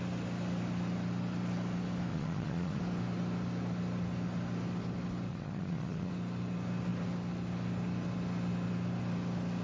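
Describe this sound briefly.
Boat engine running under way with a steady low hum, over the rush of water from the wake.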